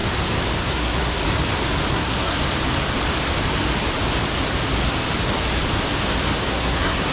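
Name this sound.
waterfall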